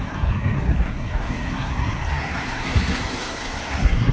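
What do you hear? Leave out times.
Road traffic: motor vehicles running along a street, a steady, rumbling mix of engines and tyre noise.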